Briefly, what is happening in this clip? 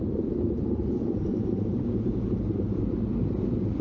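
Steady low rumble of a vehicle under way, with wind on the microphone.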